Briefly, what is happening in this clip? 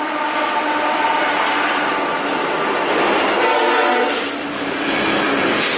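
Union Pacific diesel locomotive approaching and passing close below.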